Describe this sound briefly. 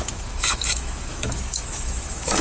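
Metal clicks and clanks of 1/2" EMT steel conduit being set into and pressed by a hand-operated arbor press.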